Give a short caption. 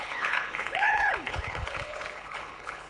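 Audience applauding and cheering.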